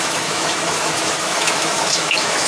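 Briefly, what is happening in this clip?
Hot oil sizzling in a frying pan. It starts gently around frying garlic and dried chilies, with a few clinks and knocks.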